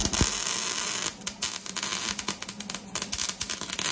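MIG welder crackling steadily as it lays a weld on the car's sheet-steel body, with a brief break near the end.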